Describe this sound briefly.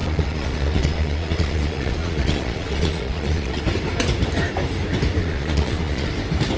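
Indian Railways ICF passenger coaches rolling past close by, a steady low rumble with the wheels clattering over the rail joints.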